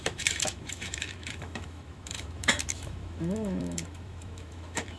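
Small coloured seashell pieces clicking against each other and against a plastic plate as they are picked up and pressed into place, a scattered series of sharp ticks. A short voiced hum a little past halfway.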